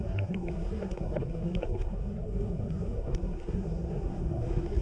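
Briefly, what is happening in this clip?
Wind buffeting the microphone in a steady low rumble while a cyclocross bike is ridden over rough ground, with scattered clicks and rattles from the bike.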